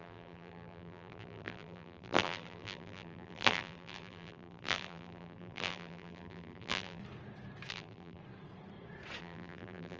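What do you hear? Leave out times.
A hand digging tool striking and chopping into forest soil to dig a planting hole for a tree seedling: about a dozen sharp, irregular strikes.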